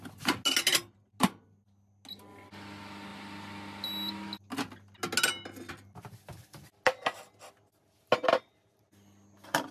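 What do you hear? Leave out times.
Kitchen microwave oven in use: plate and door handling clatter and clicks.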